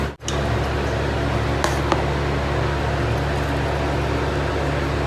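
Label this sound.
fan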